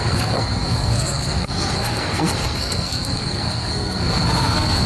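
Crickets trilling steadily, one unbroken high-pitched drone, getting a little louder near the end.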